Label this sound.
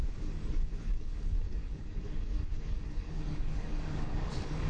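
freight train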